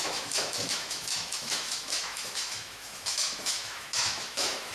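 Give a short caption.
Claws of several podenco dogs clicking on a hardwood floor as they walk and trot about: a quick, irregular patter of taps.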